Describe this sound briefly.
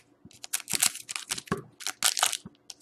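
Foil trading-card pack wrappers being torn open and crinkled by hand, in a series of short rustling bursts.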